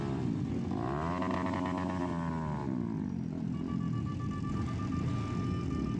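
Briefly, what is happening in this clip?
Several heavy sport motorcycles idling, their riders blipping the throttles so the engine note repeatedly rises and falls, with a couple of longer revs.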